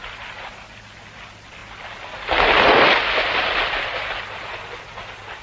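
A swimmer dives into a pool: a sudden loud splash about two and a half seconds in, fading into the churning splashes of swimming strokes.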